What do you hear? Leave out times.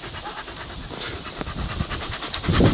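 An Alaskan Malamute and a Border Collie panting as they play-wrestle, with irregular bursts of breath noise.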